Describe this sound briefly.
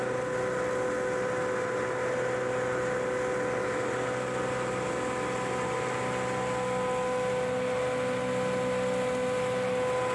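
Red chilli pulverizer grinder running: a loud, steady mechanical whine with a high held tone over a noisy hum.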